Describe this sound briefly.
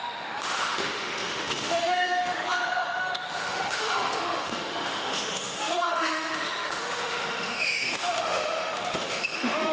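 Badminton doubles rally in a sports hall: a string of sharp racket strikes on the shuttlecock, with footfalls and shoes squeaking on the court floor, over a steady murmur of voices in the hall.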